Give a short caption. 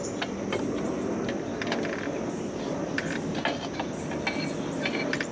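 Light, irregular metallic clicks and clinks as a drum brake shoe and its spring hardware are worked into place against the steel backing plate of a Jeep Wrangler TJ rear brake.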